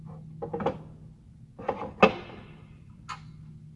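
Metal curtain-wall unit frame clunking and knocking as it is set down and seated onto the mullion's chicken head: a few knocks, the loudest about two seconds in, then a lighter click about a second later.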